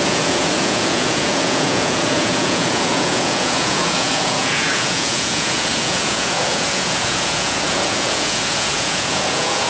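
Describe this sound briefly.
High-pressure water jet from a car-wash spray lance blasting onto a soaped car's body, wheel and windows: a steady hiss of spray and splashing water.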